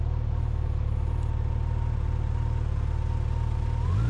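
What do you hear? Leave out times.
A vehicle engine drones steadily under way with road noise.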